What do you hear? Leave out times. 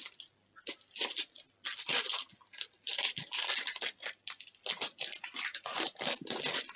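Clear plastic cover film on a diamond painting canvas crinkling and crackling as hands lift it and smooth it back over the canvas's sticky adhesive surface.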